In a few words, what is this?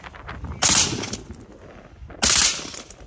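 rifle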